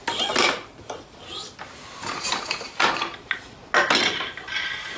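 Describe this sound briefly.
Scattered clicks and clacks from a wooden SAORI loom in short, irregular clusters, as the warp is loosened with a lever, advanced and tightened again, and shuttles are picked up and set down.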